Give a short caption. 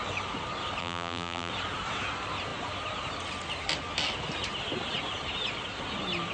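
Many young broiler chicks peeping.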